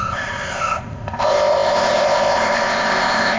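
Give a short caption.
Battery-powered handheld strapping tool running its motor on plastic bale strap in two goes.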